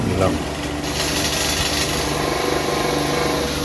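Electric stand fan running: a steady whoosh of air with a low motor hum, a little stronger after about a second.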